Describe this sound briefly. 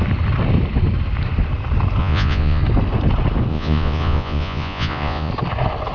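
Mountain bike descending a rough dirt trail: wind buffeting the microphone over the rumble of tyres on dirt and stones, with occasional sharp clicks and rattles from the bike.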